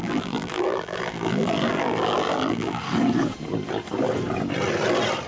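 Two tigers fighting, giving loud, almost unbroken roars that die down near the end.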